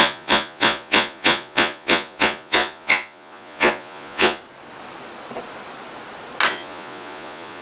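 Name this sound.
hammer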